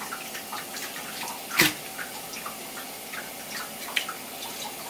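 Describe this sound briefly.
Water from a tap running over a whole isaki (chicken grunt) as it is rinsed and rubbed by hand on a wooden cutting board.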